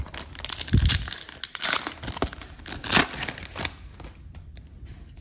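A foil 2021 Bowman Draft trading-card pack being torn open and its wrapper crinkled: a run of crackling, tearing rustles with a few louder bursts, dying down after about four seconds.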